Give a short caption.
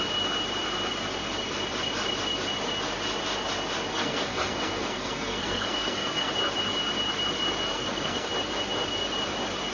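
High-velocity pet force dryer blowing a steady blast of air, with a constant high-pitched whine over the rush of air.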